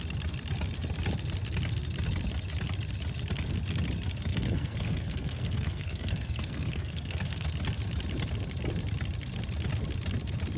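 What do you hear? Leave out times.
Custom Harley-Davidson V-twin chopper engines idling steadily.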